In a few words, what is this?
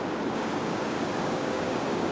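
wind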